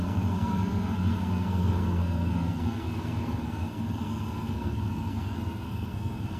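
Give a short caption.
Car engine and road noise heard from the moving car itself while driving slowly.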